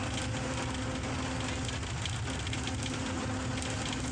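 Bus engine and road noise heard from inside the passenger cabin: a steady low rumble with a steady hum running through it.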